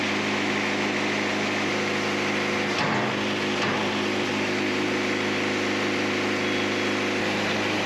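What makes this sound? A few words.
sawmill engine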